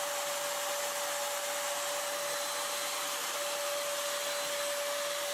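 Sinbo SVC-3472 corded stick vacuum cleaner's 1000 W motor running steadily: an even rush of air with one constant whining tone.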